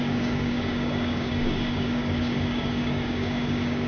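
Steady background hum of a room, with one held low tone running through it, and a faint soft knock about one and a half seconds in.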